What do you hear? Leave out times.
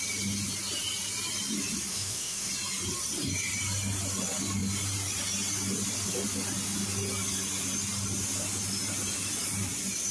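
Pressure washer in use.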